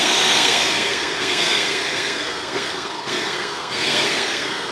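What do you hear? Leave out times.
1500-watt Ninja Mega Kitchen System blender motor pulsing a pitcher of raw vegetables and ice in a rapid series of short bursts, each spinning up and dropping back, to get the ingredients going.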